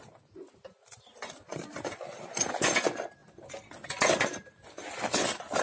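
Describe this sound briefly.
Metal clutch parts clinking and clanking as a clutch pressure plate is handled and shifted among loose clutch pieces: a string of irregular knocks.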